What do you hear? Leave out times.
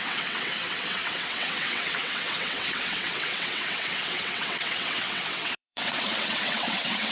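Water from a small artificial rock cascade splashing steadily over stones into a garden pond.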